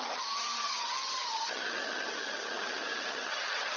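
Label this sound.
power tool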